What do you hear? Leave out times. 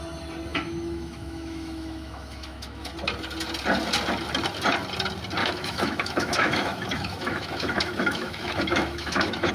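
Hitachi hydraulic excavator's diesel engine running steadily while its bucket dumps soil and sand onto a sieve screen over a dump truck.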